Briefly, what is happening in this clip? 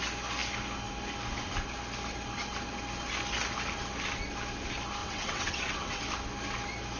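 Cat's Meow battery-powered cat toy running: its motor whirs steadily while the wand it turns scratches and rustles under the nylon cover in irregular ticks and scrapes.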